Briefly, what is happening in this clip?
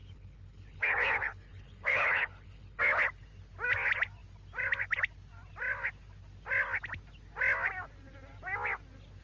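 Female common quail calling.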